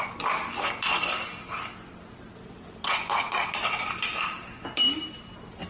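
A metal spoon scraping and clinking against a mortar while scooping out freshly pounded chili-garlic paste, in two quick bouts of scrapes and taps. About four and a half seconds in comes one sharp clink with a short ring.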